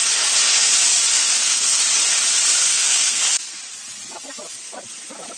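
Kärcher SG 4/4 commercial steam cleaner jetting steam onto a drum's hide head: a loud, steady hiss that cuts off suddenly a little over three seconds in.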